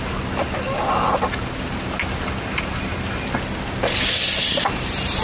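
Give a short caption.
Backyard hens clucking softly around someone's feet, with a few sharp short chirps and several brief bursts of rustling hiss.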